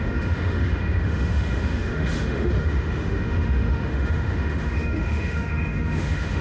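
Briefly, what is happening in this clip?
Union Pacific freight train's boxcars rolling past.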